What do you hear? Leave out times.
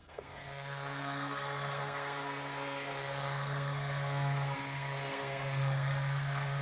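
Electric random orbital sander with 150-grit paper, sanding polyester glazing putty smooth on a wall patch.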